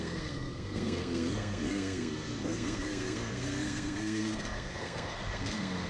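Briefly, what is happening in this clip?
Yamaha YZ250 two-stroke dirt bike engine heard on board while riding, revving up and dropping back again and again with the throttle and gear changes.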